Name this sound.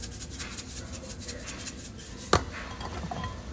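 seasoning shaker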